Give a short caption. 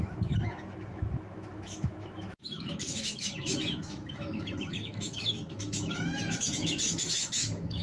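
Budgerigar chicks begging for food with squeaky, arching chirps repeated in quick runs as the hen feeds them.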